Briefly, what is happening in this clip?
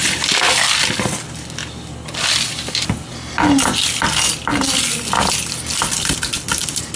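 Kitchen knife chopping dried red chili peppers on a plastic cutting board: irregular sharp taps of the blade on the board as the pods are cut up.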